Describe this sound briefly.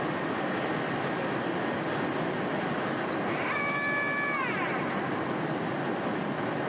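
Cabin noise aboard a Boeing 737-300 on its descent: the steady roar of the CFM56-3 engines and the airflow, with a hum that fades out and later returns.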